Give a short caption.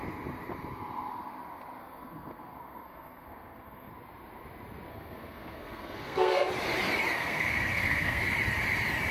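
Electric passenger trains passing the platform at speed, each a loud rush of wheel and air noise.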